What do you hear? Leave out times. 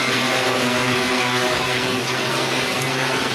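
Six-rotor agricultural spraying drone flying overhead.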